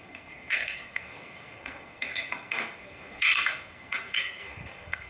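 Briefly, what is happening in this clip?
Hard plastic toys clicking and clattering: toy sea animals knocked together in a plastic basin and against toy fishing rods. The clicks come irregularly, about a dozen of them.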